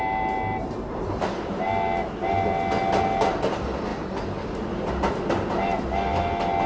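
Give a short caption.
Battery-operated toy train running around its plastic track, its wheels clicking and rattling over the rails.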